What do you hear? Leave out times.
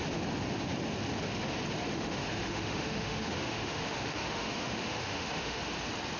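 Steady rain falling during a thunderstorm.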